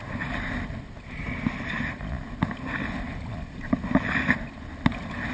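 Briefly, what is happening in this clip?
Sea kayak being paddled on calm water.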